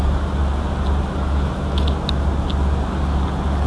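Steady low rumble of outdoor urban background noise, with a few faint clicks about two seconds in, in keeping with a camera's setting dials being turned.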